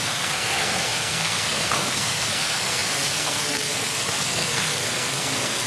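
Water falling and dripping from a mossy rock overhang into a pool, a steady rain-like splashing hiss.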